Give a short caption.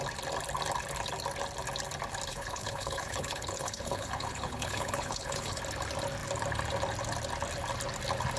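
Small tabletop water fountain running: water trickling steadily from one pot to the next and splashing down into a pebble-filled basin.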